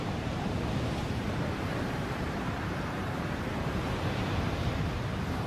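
Sea surf breaking and washing over a rocky shore, a steady rush of foaming water.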